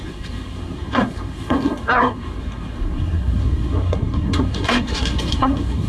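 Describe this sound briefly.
Scattered sharp wooden knocks and taps, about seven at irregular intervals.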